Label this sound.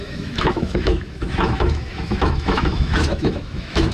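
wheel hub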